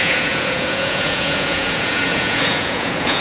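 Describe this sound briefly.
Steady din of a factory assembly hall.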